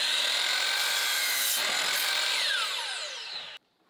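DeWalt miter saw starting up with a rising whine and cutting through a wooden board, then winding down with a falling whine. The sound cuts off suddenly near the end.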